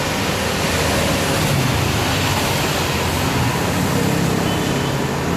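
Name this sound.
kitchen utensils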